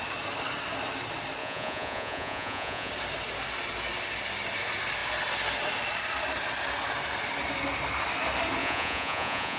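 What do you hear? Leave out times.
Model InterCity 125 train running round an oval of model track, a steady mechanical running noise with a hiss.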